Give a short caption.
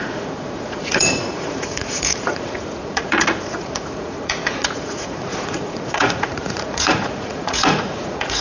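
Hand ratchet and socket snugging up a compressor mounting bolt.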